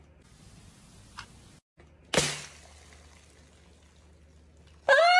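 A balloon inside a glued string ball pops once with a sharp bang, about two seconds in. Near the end a man lets out a loud, shocked cry.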